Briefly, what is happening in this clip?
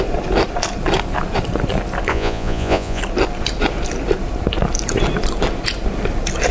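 Close-miked eating: wet chewing and biting with many quick small mouth clicks, and a few louder, longer mouth sounds now and then.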